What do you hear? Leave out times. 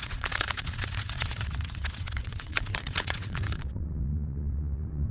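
Dense crackling and popping over a low rumble.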